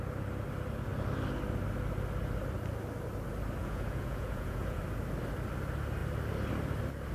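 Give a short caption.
Steady low hum of a moving vehicle's engine with road and tyre noise while driving.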